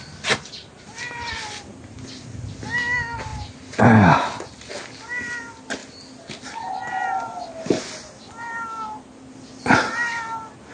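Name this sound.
cat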